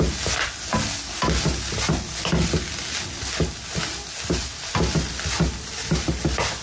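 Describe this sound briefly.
Wooden spoon stirring and scraping chopped turkey in a sizzling frying pan, with quick knocks and scrapes against the pan.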